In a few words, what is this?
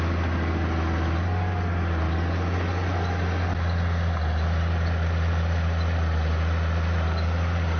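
bulldozer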